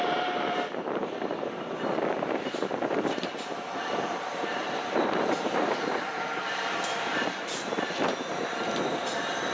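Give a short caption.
SunRail commuter train running past.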